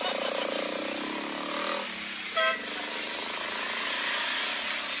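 Small motorcycle engine of a passing sidecar tricycle, a rapid buzz for about two seconds that then fades, over a steady hiss.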